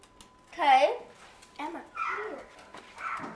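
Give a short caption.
A young girl's voice in short bursts of unclear vocalizing.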